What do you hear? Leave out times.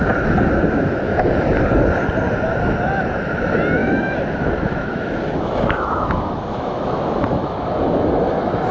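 Loud, steady rush of whitewater churning around a kayak running a rapid, with wind rumbling on the body-mounted camera's microphone.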